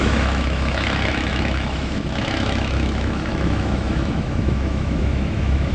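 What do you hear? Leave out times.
Single-engine light aircraft's piston engine and propeller running at taxi power as it rolls past.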